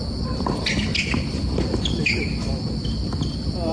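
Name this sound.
tennis ball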